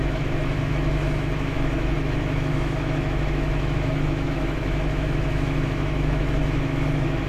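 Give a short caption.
Tractor diesel engine running at a steady speed, an even drone with no change in revs.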